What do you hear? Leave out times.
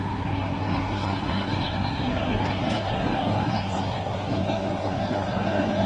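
Electric food dehydrator running, its fan making a steady hum.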